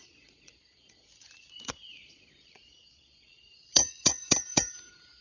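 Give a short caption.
Rubber-tapping knife shaving a thin strip of bark along the tapping cut of a rubber tree, giving soft scrapes and clicks.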